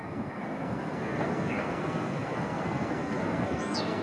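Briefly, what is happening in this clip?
New York City subway train approaching around a curve on an elevated steel structure.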